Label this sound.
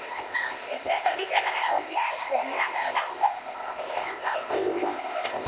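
splashing water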